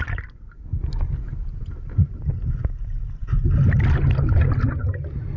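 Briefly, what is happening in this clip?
Underwater sound of a scuba diver's exhaled regulator bubbles, gurgling in repeated bursts over a steady low rumble of moving water.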